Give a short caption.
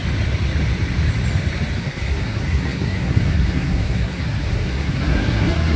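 Outdoor background noise.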